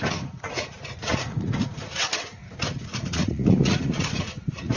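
A run of light knocks and clicks, a few each second, over a low steady background hum.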